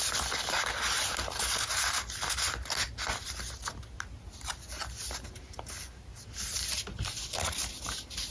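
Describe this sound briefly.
Folded origami paper units rustling and crinkling as they are handled and slotted into one another, in irregular bursts with small clicks of paper edges.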